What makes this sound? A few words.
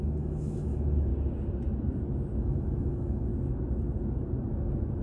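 car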